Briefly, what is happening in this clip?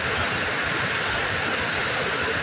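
Low, wide waterfall pouring over a rock ledge into a pool: a steady, unbroken hiss of falling water.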